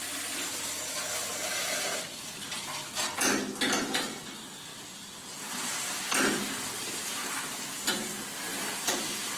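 Water jetting from a Water Saber wand into a small boiler to wash out soot and carbon, a hissing, spattering spray, broken by several sharp knocks, the loudest a few seconds in and again about halfway through.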